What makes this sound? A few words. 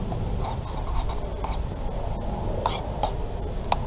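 spoon stirring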